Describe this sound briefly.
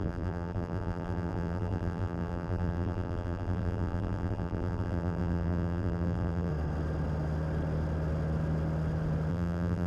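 Suzuki DL650 V-Strom's V-twin engine running steadily while the motorcycle is ridden at cruising speed.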